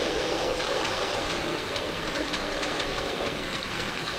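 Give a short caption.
N gauge Graham Farish LMS Fairburn tank engine running on model track, pulling a rake of eight Mark 1 coaches up a slight incline without slowing: a steady faint motor whir and wheel rumble with light clicking from the track.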